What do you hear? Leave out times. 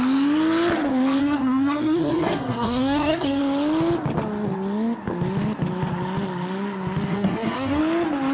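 Subaru WRX STI with a swapped-in turbocharged Toyota 2JZ straight-six, drifting with tyres squealing.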